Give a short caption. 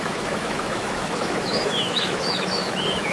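Steady rush of a mountain stream and small waterfall, with rain falling on the pool.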